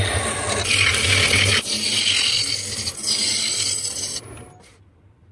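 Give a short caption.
A spinning cherry log being roughed down on a wood lathe with a gouge: a steady scraping hiss of the cut over the lathe's low hum, in two long passes with a brief lull between.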